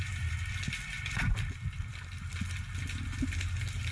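Underwater ambience: a steady low rumble with a faint high hiss, and one loud, short knock about one and a half seconds in.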